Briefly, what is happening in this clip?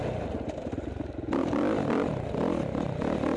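KTM 450 XC-F four-stroke single-cylinder dirt bike engine heard from the rider's helmet camera, revving hard and easing off again as the throttle opens and closes.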